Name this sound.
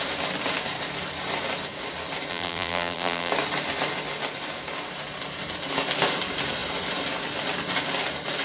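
sparkler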